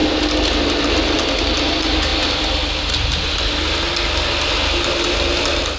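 N gauge model train running along the track: a steady rolling hiss from its small metal wheels, irregular sharp clicks over rail joints, and a faint steady motor hum. The sound cuts off suddenly near the end.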